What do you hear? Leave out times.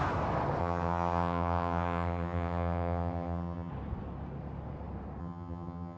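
Diesel freight train running past: a steady low engine hum under a broad rolling rumble, with slowly falling tones.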